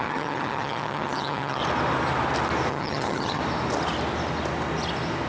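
Outdoor ambience of birds chirping in short high calls over a steady low hum and faint background noise.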